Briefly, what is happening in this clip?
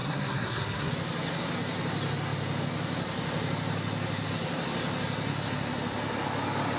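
2007 Pierce Quantum fire engine's diesel engine running steadily as the pumper pulls out and drives off, with street traffic noise around it.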